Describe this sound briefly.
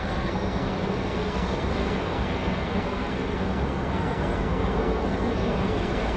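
Class 42 Warship diesel-hydraulic locomotive D832 'Onslaught' running as it draws a passenger train into the station.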